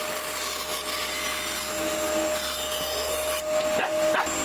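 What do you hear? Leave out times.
Bandsaw running and cutting through a wooden block: a loud, steady cutting hiss over a constant motor tone, which stops abruptly. Before it starts, a few light knocks of the wood being handled.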